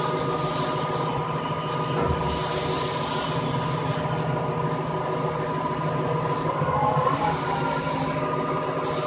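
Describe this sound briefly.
Crane engine running steadily while hoisting a bundle of steel rebar off a flatbed truck: a constant low mechanical drone with a high steady whine over it.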